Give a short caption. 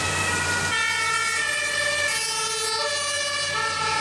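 Demolition excavators working, a CAT 374F long-front among them.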